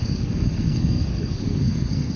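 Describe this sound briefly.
A low, fluctuating rumble from the thunderstorm.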